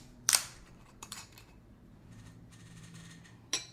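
A bottle of Stella Rosa Green Apple semi-sparkling wine being opened and handled: several sharp clicks and snaps, then a soft fizzing hiss for about a second, and another sharp click near the end.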